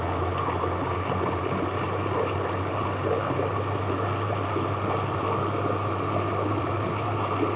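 Countertop electric blender running steadily at full speed, its motor humming evenly as it liquidises softened boiled peaches with water into juice.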